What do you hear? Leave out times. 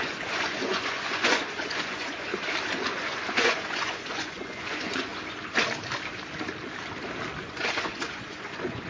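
Small waves lapping and trickling against the shore: a steady wash of water noise broken by many short, irregular splashes.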